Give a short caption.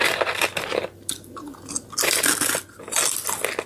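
Close-up chewing and crunching of a person eating McDonald's french fries, coming in irregular bursts with short pauses between.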